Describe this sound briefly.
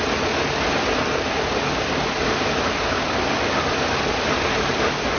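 Shvetsov ASh-82T 14-cylinder radial engine of an Ilyushin Il-14T running steadily on the ground, propeller turning.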